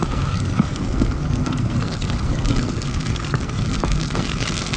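Blizzard wind buffeting the microphone as a steady low rumble, with a few light clicks at irregular moments.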